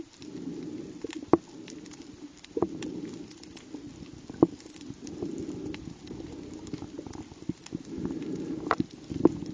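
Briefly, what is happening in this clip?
Underwater ambience heard from a camera beneath the sea surface: a muffled, swelling and fading rumble of moving water, with scattered sharp clicks.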